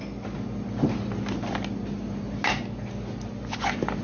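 Steady low hum of room tone, broken by a few short sharp clicks, the loudest about two and a half seconds in.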